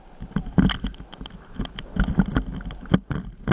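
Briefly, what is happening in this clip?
Camera rattling and knocking as it moves over a rough dirt trail.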